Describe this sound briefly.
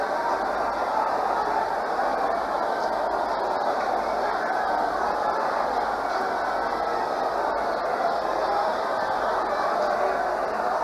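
A congregation praying aloud all at once: a steady babble of many overlapping voices in which no single voice stands out.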